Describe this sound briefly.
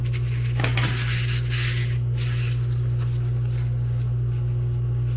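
Double-sided tape being handled, peeled and pressed onto Cordura nylon fabric by hand.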